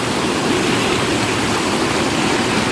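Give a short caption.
Swollen river in flood rushing and churning, its fast brown water boiling up in swirls and foam, a steady, unbroken rushing noise.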